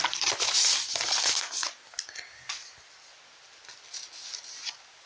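Folded paper leaflet being unfolded and handled, crinkling and rustling for about two seconds, then a few faint taps and soft rustles as it is flattened out.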